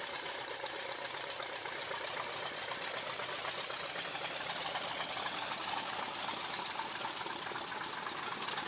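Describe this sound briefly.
English Electric Class 40 diesel locomotive passing and pulling away, its engine noise fading.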